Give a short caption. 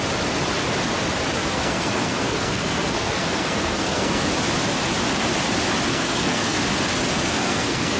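Steady rush of a waterfall and white-water cascades, river water pouring over rock ledges close by.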